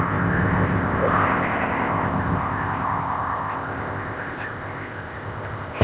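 Steady outdoor background hiss, with a few sharp clicks about six seconds in.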